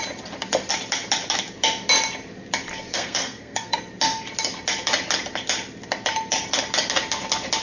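A spoon stirring thick lemon icing in a glass bowl, clinking against the glass in an uneven run of sharp, briefly ringing taps, a few each second.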